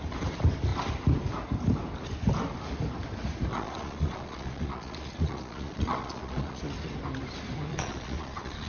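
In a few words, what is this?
horse hooves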